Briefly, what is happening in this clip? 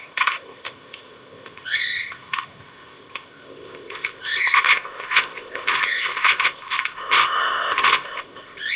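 Plastic Rubik's 3x3 cube being turned quickly by hand: runs of clicking and rattling as the layers snap round, broken by short pauses between sets of moves.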